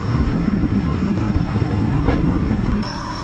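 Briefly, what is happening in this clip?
A car driving on a city road.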